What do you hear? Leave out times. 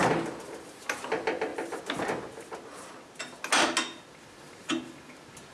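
Metal clunks and knocks from a screw-on lathe chuck being turned by hand onto the threaded spindle and tightened.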